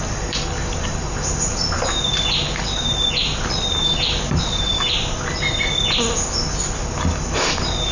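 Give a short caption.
Close-up mouth sounds of eating fried chicken liver.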